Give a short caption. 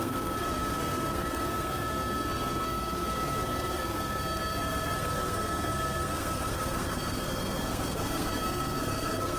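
Helicopter engine and rotor running steadily, heard from inside the cabin: a dense constant drone with a steady high whine over it.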